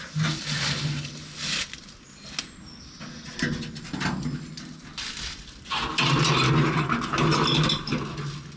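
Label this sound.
rustling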